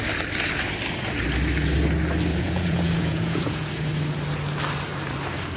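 Low engine hum of a passing motor vehicle, swelling about one and a half seconds in and easing off near the end, with wind noise on the phone's microphone.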